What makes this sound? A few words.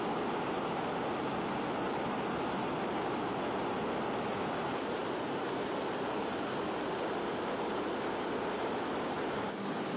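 propeller aircraft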